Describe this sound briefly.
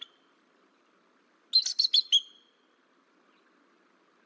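Bald eagles calling.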